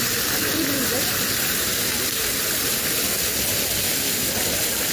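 Jets of a plaza fountain spraying up from the paving and splashing back down onto it: a steady hiss of falling water that does not change.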